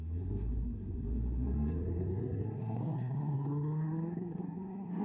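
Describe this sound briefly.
Ford Mustang Mach 1's 5.0 L V8 through a Steeda mid pipe and factory active exhaust with the resonator removed.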